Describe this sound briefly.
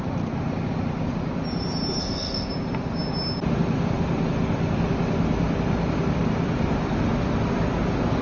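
Outdoor city ambience: a steady low hum of traffic with indistinct voices and a few short bird chirps.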